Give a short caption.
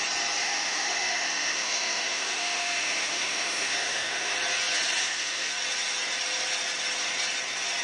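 Boshun BSAG100BL cordless brushless angle grinder cutting a rusty steel plate with an abrasive cut-off disc: a steady high motor whine over the grinding of the disc in the metal.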